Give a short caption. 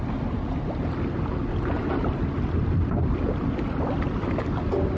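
Harbour ambience: a steady low hum under wind and water noise, with a few scattered knocks and clatters.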